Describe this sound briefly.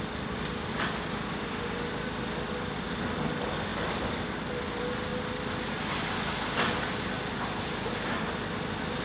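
Demolition excavator (Cat 374F UHD) running steadily under load, its diesel engine and hydraulics giving a constant drone with a steady whine. About five short, sharp knocks are spread through it as the crusher works the concrete.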